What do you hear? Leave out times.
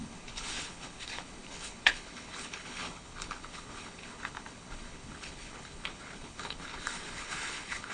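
A sheet of paper being folded and creased by hand: intermittent rustling swishes as it is handled and slid about.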